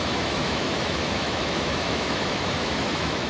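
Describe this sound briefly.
Laurel Fork Falls, a waterfall running high, rushing steadily.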